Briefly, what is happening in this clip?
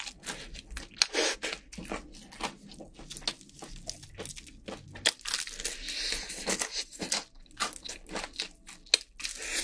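Close-miked biting and chewing of crispy-skinned fried chicken: the crisp skin crackling and crunching and the meat tearing, in repeated bursts of crunches between quieter chewing.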